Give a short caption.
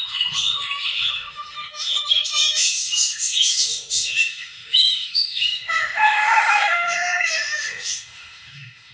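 A flock of budgerigars chirping and warbling together, many calls overlapping, with wing flutters as birds fly about.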